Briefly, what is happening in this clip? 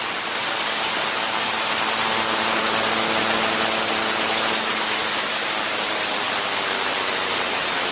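Autogyro engine and pusher propeller running at steady power in low flight, under heavy wind rush on the outside-mounted camera.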